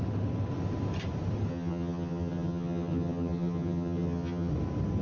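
Gulfstream G200 business jet cabin noise in flight: a steady rush of airflow with a low engine hum and a faint steady high tone. Two light clicks, about a second in and near the end.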